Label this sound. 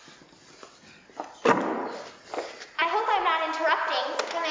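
child actors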